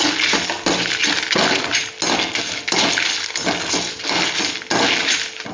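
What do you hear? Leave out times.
Perforated steel skimmer scraping and stirring whole coriander seeds, dried red chillies and other whole spices in a dry kadai: a continuous rattle of dry seeds with irregular metal-on-metal scrapes and clinks, the spices being dry-roasted without oil.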